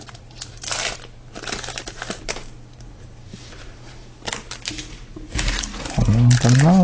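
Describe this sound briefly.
Foil trading-card pack wrappers crinkling and tearing as packs are ripped open, with cards being handled in between.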